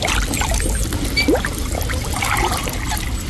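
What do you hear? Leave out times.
Water sloshing and trickling around a person wading chest-deep through a canal, with scattered short plinks.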